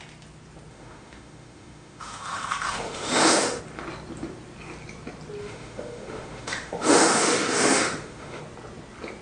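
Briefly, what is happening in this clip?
Close-up eating sounds.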